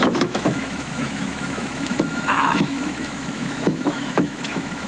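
A small boat's motor idles steadily, with a few knocks and a brief scrape as people clamber aboard.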